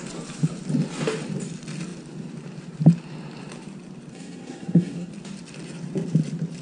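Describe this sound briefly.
Handling sounds of a plastic-bag kite on a glass tabletop: plastic rustling under scattered light clicks and knocks.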